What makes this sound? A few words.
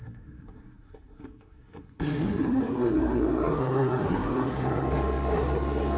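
outboard motor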